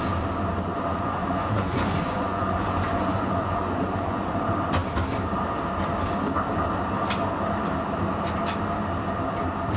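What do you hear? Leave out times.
Comeng A Class tram running along its tracks, heard from the driver's cab. There is a steady running hum with a few constant whining tones, and frequent irregular clicks and knocks from the wheels on the rails.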